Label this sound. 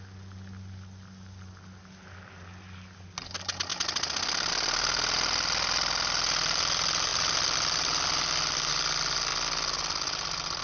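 model steam engine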